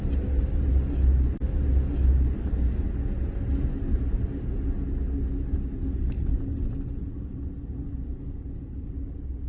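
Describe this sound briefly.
Car engine and road rumble heard inside the cabin while driving.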